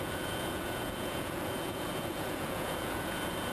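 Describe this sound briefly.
Helicopter engine and main rotor running steadily, heard loud from aboard the helicopter, with a few faint steady high whines over the noise.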